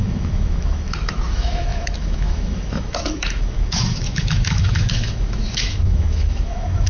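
Computer keyboard typing: a few separate key clicks early on, then a quick run of keystrokes in the middle as a line of code is typed, over a steady low hum.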